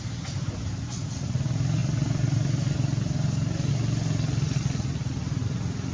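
A motor vehicle's engine running steadily as a low hum, growing louder about one and a half seconds in and easing off near the end as it passes.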